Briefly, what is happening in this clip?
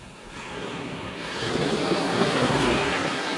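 Small surf waves breaking and washing up a sandy shore.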